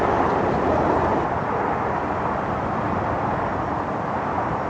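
Class 37 diesel locomotive with its English Electric V12 engine, running steadily as it approaches hauling a test train.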